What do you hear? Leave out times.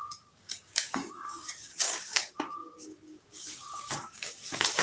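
A folded sheet of cut craft paper being opened out and handled, rustling and crackling in irregular bursts of sharp crinkles.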